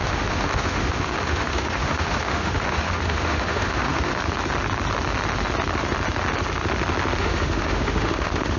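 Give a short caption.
Steady rain pattering, a dense fine crackle of drops.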